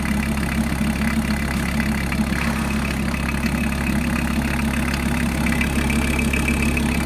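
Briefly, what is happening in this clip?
VW T4's 2.4-litre AAB five-cylinder diesel engine idling steadily.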